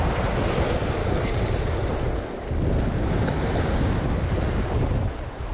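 Sea waves washing and breaking over shoreline rocks, a steady rushing surf, with wind buffeting the microphone in a low rumble.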